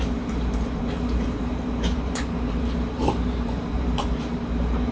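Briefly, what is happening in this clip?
Close-up mukbang eating sounds: scattered small clicks and smacks of mouth and fingers while a leaf wrap of bulgogi is folded and a sip of makgeolli is taken.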